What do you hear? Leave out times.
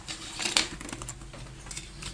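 Light clicks and rustling as a steel bicycle brake cable is threaded through the coils of a dishwasher door spring.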